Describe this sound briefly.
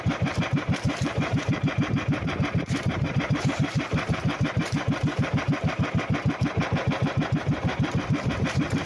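The outrigger fishing boat's engine running steadily, with a loud, even, rapid pulse.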